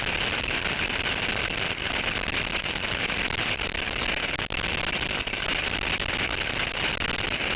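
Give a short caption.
Loud, steady wind rush and rolling rumble on the microphone of a camera mounted on a moving bicycle.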